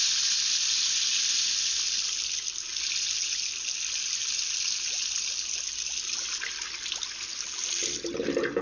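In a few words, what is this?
draining water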